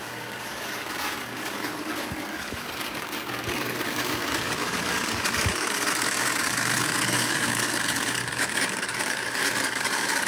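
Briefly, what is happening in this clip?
Lionel O-gauge model trains running on three-rail track, a steady hum of electric motors with the rattle of wheels on rails.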